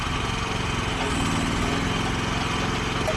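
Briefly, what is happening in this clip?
Small engine of a Landhero QH12 mini excavator running under hydraulic load as the boom and bucket are worked.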